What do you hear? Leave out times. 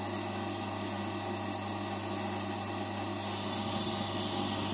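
Electric vacuum pump running with a steady hum while evacuating a small glass vacuum jar.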